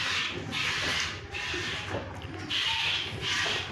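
Cow being milked by hand: milk squirting into a pail in rhythmic hissing jets, a little under two a second, weakening briefly about halfway through.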